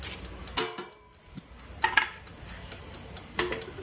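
Tongs stirring french fries in a Kyowa air fryer's non-stick basket: a few scattered clicks and scrapes of the tongs against the basket.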